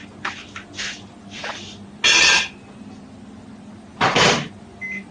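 Kitchen clatter as an oven and pans are readied: a string of light knocks and scrapes, with two loud bangs about two and four seconds in, the first leaving a brief ring.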